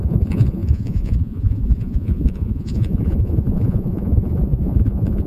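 A vehicle rumbling along a loose gravel road, with its tyres on the stones and wind buffeting the microphone; a few faint ticks come through about a second and two and a half seconds in.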